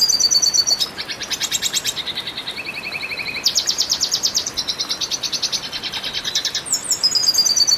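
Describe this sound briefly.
Red siskin singing: a rapid run of high twittering phrases and buzzy trills.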